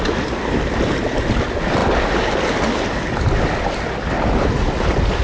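Wind buffeting the microphone over the steady wash of sea waves against the shore.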